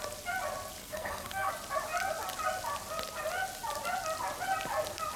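A pack of beagles baying on a rabbit's trail: many short, overlapping bays from several hounds at once, keeping up throughout. Scattered sharp ticks run through it, like frozen rain hitting a coat.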